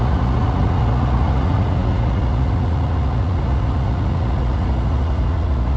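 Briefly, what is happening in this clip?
Cessna 150's Continental O-200 four-cylinder engine and propeller running at low power, heard from the cockpit through approach, touchdown and rollout.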